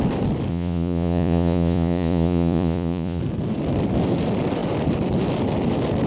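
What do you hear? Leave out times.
Wind buffeting the microphone as a steady rushing noise.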